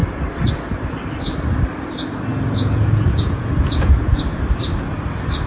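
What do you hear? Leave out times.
A chipmunk's chip call.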